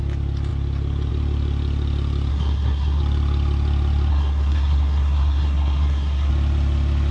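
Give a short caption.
Jeep Wrangler JK's V6 idling steadily right after a cold start, heard at the tailpipe through a Dynomax Evolution muffler.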